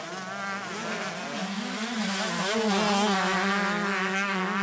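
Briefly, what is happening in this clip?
Motocross bike engine revving hard.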